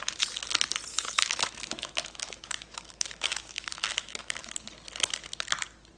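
Shiny foil candy wrapper crinkling as it is handled and peeled open by hand, a dense run of crackles that thins out near the end.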